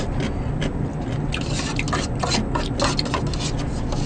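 A spoon clicking and scraping against plastic soup containers and a small cup as soup is scooped, in a run of short, irregular light clicks.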